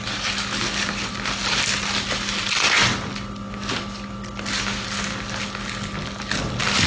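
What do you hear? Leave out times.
Clear plastic wrapping crinkling and rustling as it is pulled off a leather bag strap, with a few short louder rustles.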